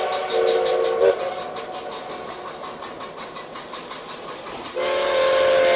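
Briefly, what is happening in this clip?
Steam locomotive whistle blowing a long chord of several tones.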